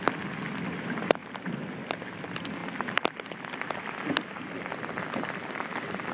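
Heavy rain pouring down on a lake and a canoe, a steady hiss with scattered sharp taps of drops striking close by.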